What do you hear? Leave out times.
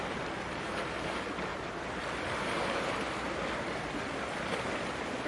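Steady wind and water noise at the shore.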